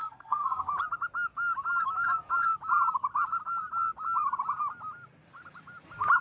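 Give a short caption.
Zebra doves cooing: rapid, rippling series of soft pitched notes, with phrases from more than one bird overlapping as they answer one another, and two short lulls.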